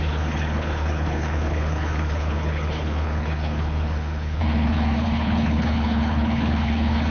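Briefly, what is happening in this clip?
Kioti DK40se tractor's diesel engine running under load with its PTO-driven snowblower throwing snow, growing louder as it approaches.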